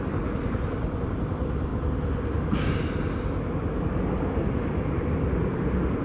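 Road traffic passing on a city street: a steady low rumble, with a brief hiss about two and a half seconds in as a car goes by.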